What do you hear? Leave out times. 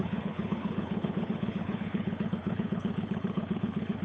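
Kawasaki Vulcan 800 V-twin running at riding speed through Vance & Hines Straight Shots exhaust pipes with the baffle plug removed. The low beat holds steady.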